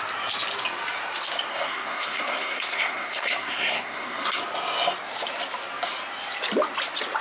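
Scattered drips, small splashes and sharp clicks at irregular intervals as a cormorant shifts a large fish in its bill above a bucket of water, the fish's tail dipping into the water.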